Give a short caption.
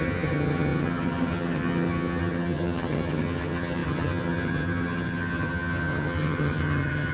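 Ski-Doo Rev Renegade 600 HO SDI snowmobile's two-stroke twin engine running while the sled is ridden, its pitch rising and falling with the throttle.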